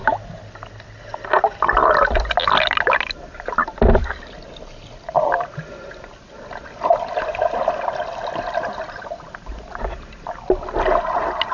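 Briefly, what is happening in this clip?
Water sloshing and gurgling around a camera held underwater, coming in irregular surges, with a few sharp knocks.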